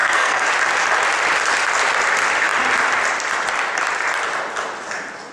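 Audience applauding, many hands clapping at a steady level, dying away over the last second or two.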